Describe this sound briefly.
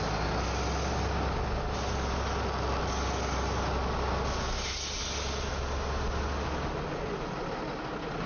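Heavy trial-truck diesel engines running hard under load as an 8x8 Tatra truck is towed out of a mud pit by another truck.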